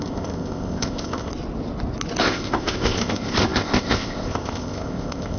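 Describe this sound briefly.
Sulphur-crested cockatoo cracking sunflower seeds and working its beak through a bucket of seed.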